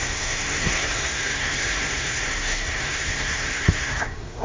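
A long drag on an e-cigarette: a steady hiss of air and vapour drawn through the atomiser for about four seconds, cutting off abruptly near the end. There is a small click just before it stops.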